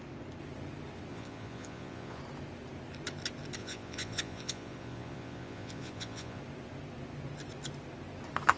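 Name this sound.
scraping tool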